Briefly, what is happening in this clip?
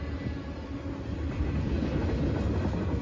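Freight train tank cars rolling over a grade crossing: a steady rumble of steel wheels on rail, with a few sharp wheel clacks.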